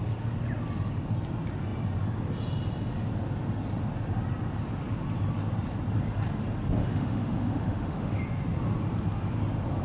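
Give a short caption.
Outdoor ambience: a steady low rumble and a steady high-pitched drone.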